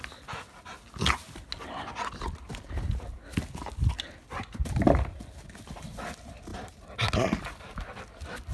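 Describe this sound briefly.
A dog at play tugging on a toy.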